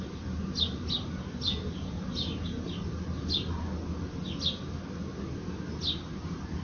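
A small bird chirping: short high chirps that drop quickly in pitch, about ten of them at irregular spacing, roughly one or two a second. A faint steady low hum runs underneath.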